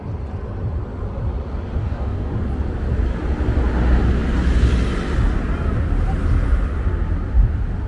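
Street traffic: a vehicle passing on the road, its noise swelling to a peak about four and a half seconds in and then fading, over a steady low rumble.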